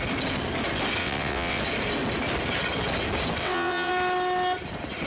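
Passenger train running, heard from an open carriage window as a loud, steady rush of wheel and running noise. The locomotive's horn sounds one steady blast of about a second, about three and a half seconds in.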